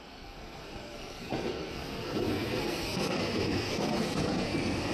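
Electric commuter train running past on the tracks, its rumble building and then, about three seconds in, its wheels clacking over the rail joints in a fast, even rhythm.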